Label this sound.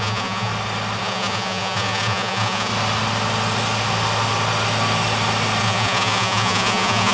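tractor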